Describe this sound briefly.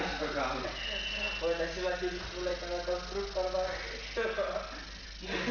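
People's voices talking throughout, the words not made out, over a steady low hum.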